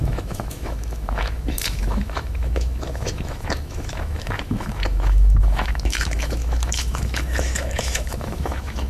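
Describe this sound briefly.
Person chewing and biting into sauce-coated spicy fried chicken and rice eaten by hand, with irregular crunches and small clicks throughout.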